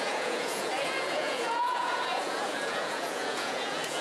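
Audience in a large hall talking and calling out all at once, with one voice standing out briefly about two seconds in.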